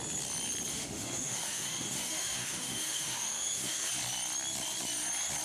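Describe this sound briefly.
Avant Aurora 90 electric radio-control helicopter spooling up.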